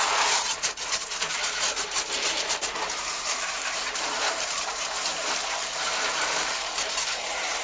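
Water spraying from a handheld shower head onto the plastic dust container and filter parts of a Bosch Runn vacuum cleaner in a plastic basin. It is a steady splashing hiss, with sharp pattering of drops on the plastic during the first few seconds, as the parts are rinsed clean of dust.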